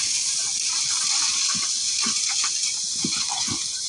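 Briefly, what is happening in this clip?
Horse-drawn hay rake working dry hay: a crackling rustle of the hay with scattered clicks from the rake's tines and fittings, growing fainter as the horses pull it away.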